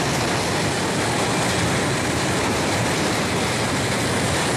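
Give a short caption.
A freight train of butane (LPG) tank wagons rolling past at close range, giving a steady, loud noise of wheels running on the rails.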